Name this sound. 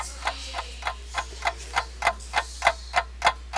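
clock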